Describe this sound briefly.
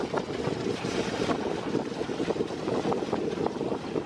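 Wind buffeting the microphone on a moving golf cart, a loud dense rumble, with the cart's rattles and knocks as it rolls along the path.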